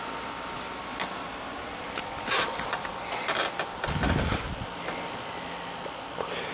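Handling noise from a handheld camera as it is moved: scattered sharp clicks and rubbing, and a louder low rumble about halfway through, over a faint steady background.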